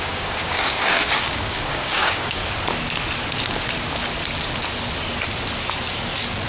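A small PVC-pipe raft dragged over a forest floor: rustling and scraping through dry leaves and twigs, with scattered sharp clicks and ticks. The loudest is a crack about two seconds in.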